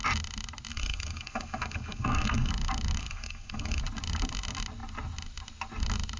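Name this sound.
boat hull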